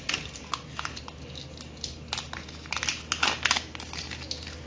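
Kinder Joy egg packaging handled and opened by hand: the peeled foil lid and the plastic toy capsule crinkle and click irregularly, busiest about three and a half seconds in.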